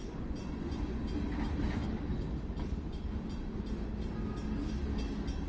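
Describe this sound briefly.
Freight train of tank cars rolling past at close range: a steady rumble of steel wheels on the rails, with scattered clicks and clanks from the cars.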